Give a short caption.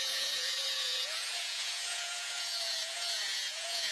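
Hammer blows on red-hot steel over a steel anvil block, in fast runs broken by short pauses, the steel ringing with each strike.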